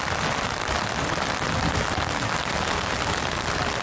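Steady rain falling, with a dense patter of individual drops ticking close by.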